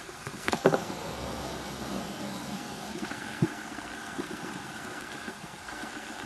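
Underwater recording of a steady engine drone, typical of a distant boat motor carried through the water. A loud cluster of clicks and knocks comes about a second in, and a single sharp knock follows a few seconds later.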